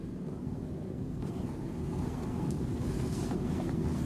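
Steady low rushing noise on the microphone, slowly growing louder, with a few faint ticks.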